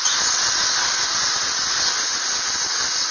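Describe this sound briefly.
Air plasma cutter torch cutting through rectangular steel tubing: a steady, loud hiss of the compressed-air plasma arc.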